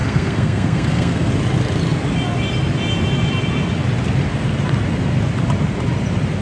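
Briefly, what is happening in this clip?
Steady din of motorbike and scooter traffic on a busy city street.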